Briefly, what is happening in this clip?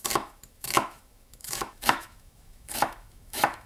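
A kitchen knife chopping onion on a wooden cutting board.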